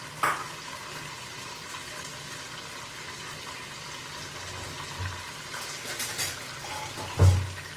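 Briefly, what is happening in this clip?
Hot ghee sizzling steadily in a pot with green chillies, nuts and whole spices.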